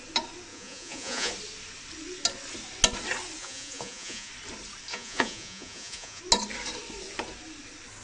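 Chicken pieces frying in oil with onions and spices, sizzling as they brown, while a steel spoon stirs them with several sharp knocks and scrapes against the pan.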